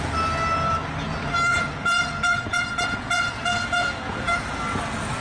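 Car horn honking: one held blast of about a second, then a quick run of short toots, about four a second, for some three seconds, over the low rumble of slow-moving traffic.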